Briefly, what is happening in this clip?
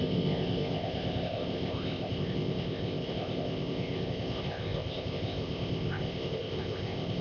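Small jump plane's engine and propeller droning steadily at constant power, loud inside the cabin, with faint voices under it.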